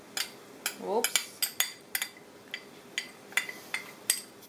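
Metal spoon tapping and scraping against the inside of a small glass bowl, a quick irregular series of light clinks as the last of the cornstarch is knocked out.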